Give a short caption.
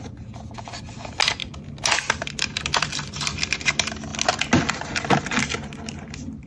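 Hands opening a plastic L.O.L. Surprise toy tower: a string of sharp plastic clicks and snaps as its small hinged doors are opened.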